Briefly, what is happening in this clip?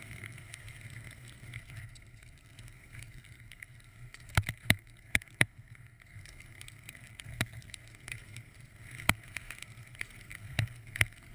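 Skis hissing steadily through deep powder snow during turns.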